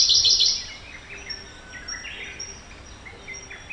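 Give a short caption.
Woodland birdsong from several birds.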